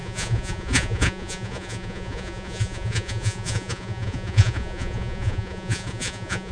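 Tarot cards being shuffled by hand: a faint run of quick, irregular riffling clicks, over a steady low hum.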